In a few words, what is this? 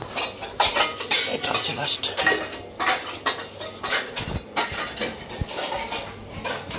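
utensils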